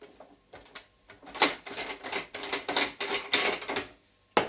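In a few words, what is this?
water tap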